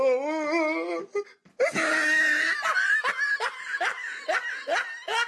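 A wavering, drawn-out vocal tone, then after a brief break a loud shriek that runs into rapid, rhythmic laughter, about three bursts a second.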